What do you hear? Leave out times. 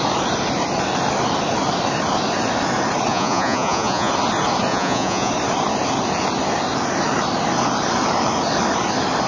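Handheld trigger-start gas torch burning with a steady hissing roar, its blue flame heating an aluminium bearing housing to expand the bore for the bearings.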